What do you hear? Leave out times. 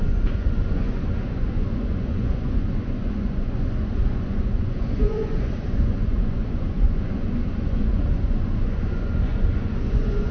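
Steady low rumble of a moving passenger train heard from inside the carriage, its wheels running over the rails.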